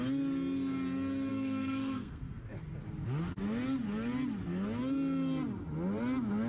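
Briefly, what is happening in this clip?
Snowmobile's two-stroke engine revving hard while riding deep powder.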